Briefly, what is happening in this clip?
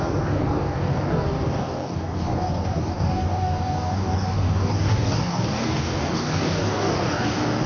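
Steel block dirt late model's V8 engine at racing speed, heard onboard the car: the revs rise down the straights and fall off into the turns, over and over.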